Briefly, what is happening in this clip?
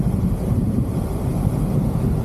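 Low, steady rumble of a car driving on a gravel road, heard through a roof-mounted camera.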